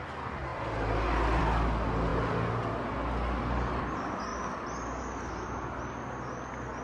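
Street traffic: a car passes, its noise swelling and easing over a couple of seconds over a steady low rumble. From about four and a half seconds in, a high chirp repeats about twice a second.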